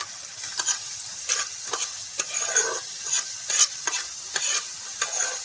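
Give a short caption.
Dough pieces deep-frying in hot oil.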